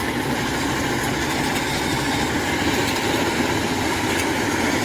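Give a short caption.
Diesel engine of a Kubota DC-105X tracked rice combine harvester running steadily as the machine drives on its tracks close by.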